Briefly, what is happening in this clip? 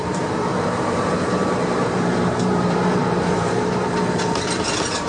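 Heuliez GX 417 city bus heard from inside the passenger cabin while driving: engine and drivetrain running steadily, with a whine that slowly rises and falls in pitch, and light rattling from the interior.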